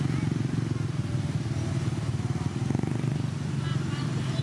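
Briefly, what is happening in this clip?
A steady low motor drone.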